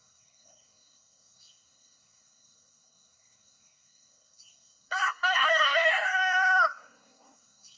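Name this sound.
rooster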